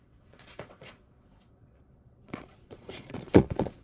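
Hands rummaging among plastic cosmetic bottles, tubes and small cardboard product boxes inside a cardboard shipping box. A faint rustle about a second in, then from about two and a half seconds a run of knocks and clatters, loudest near the end.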